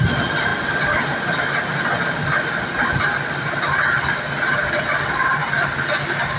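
KTM Komuter electric multiple-unit train pulling away down the line. There is one wheel thump over a rail joint just after the start, then a steady hum as it recedes.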